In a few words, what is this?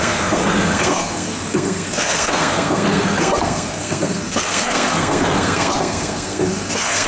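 blow moulding machine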